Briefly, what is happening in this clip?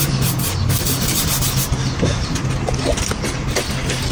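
A trowel edge scratching and scraping in a run of quick strokes as lines are scored into wet white cement slurry over a sand-cement mortar bed. A faint steady low hum runs underneath.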